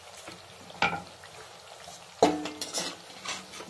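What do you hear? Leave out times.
Steel slotted spoon knocking and scraping against a steel kadai while turning papdi frying in hot oil, over a low sizzle.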